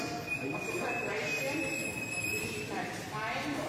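A single voice singing through a church PA, with held notes ringing in the reverberant hall. A thin, steady high whistle sounds under the voice for the first couple of seconds and stops.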